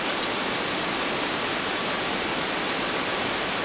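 Steady hiss of a police helicopter's intercom audio feed, with a thin high whistle and no voices.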